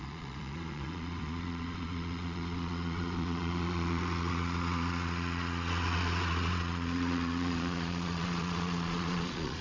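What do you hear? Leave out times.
Diesel engine of a Tata dump truck running as the truck pulls up close and moves past, its pitch rising and stepping as it is driven. A louder surge of engine comes late on, with a hiss over it.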